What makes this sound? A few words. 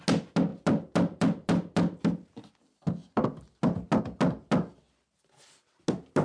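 mallet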